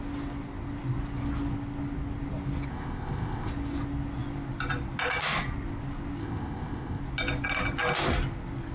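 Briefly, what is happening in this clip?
Aluminium centrifuge mold plates and their metal pins being handled.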